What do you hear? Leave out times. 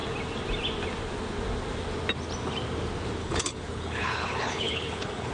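Honeybees humming loudly around an open hive, a steady dense buzz, with a few sharp clicks and knocks scattered through it.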